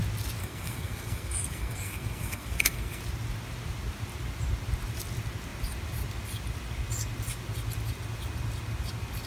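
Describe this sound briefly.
Opossum chewing a piece of apple: faint scattered smacking clicks.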